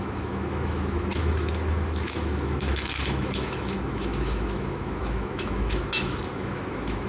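Scattered short clicks and scrapes of dry outer sheath layers being peeled and cut off shevla (dragon stalk yam) stalks with a small knife, over a low steady hum.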